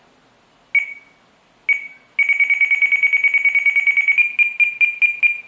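RadioLink RC8X transmitter beeping at each touch-screen key press as channel 1's end point is stepped down from 100 to 50. It gives two single beeps, then a fast run of beeps for about two seconds, then a few slightly higher beeps at about four a second near the end.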